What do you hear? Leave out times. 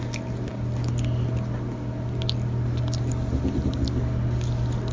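Pet monkey chewing close to the microphone: irregular small wet clicks and smacks from its mouth, over a steady low hum.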